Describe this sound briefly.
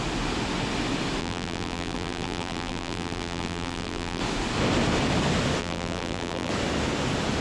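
Rushing white water of mountain stream cascades and waterfalls pouring over boulders, a steady hiss. Its level and tone change suddenly several times as one stretch of water gives way to another.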